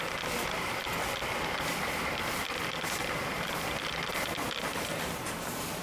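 Electric wheelchair rolling along a hard corridor floor: a steady motor hum with many small clicks and rattles, thickest about four to five seconds in.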